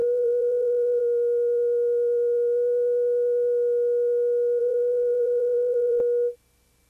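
Steady line-up reference tone that goes with the colour bars at the head of a videotape: one unwavering pure pitch. It cuts off suddenly about six and a half seconds in, leaving near silence.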